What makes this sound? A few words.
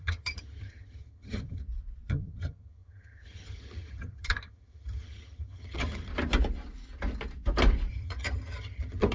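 hand tools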